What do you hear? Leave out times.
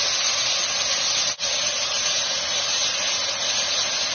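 Meat cubes and sliced onions sizzling in oil in an aluminium pot.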